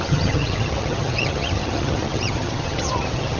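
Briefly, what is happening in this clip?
Steady high-pitched insect chirring.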